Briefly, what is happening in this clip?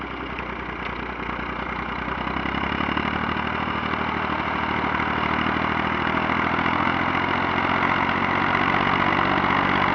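Tractor's diesel engine working hard under load while towing a stuck 4x4 through deep snow, its revs and loudness rising gradually as it pulls.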